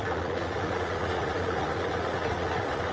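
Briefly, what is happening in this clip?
A lottery ball draw machine runs steadily, its blower keeping the balls tumbling in its clear chambers.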